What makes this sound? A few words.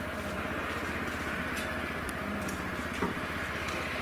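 catcher's mitt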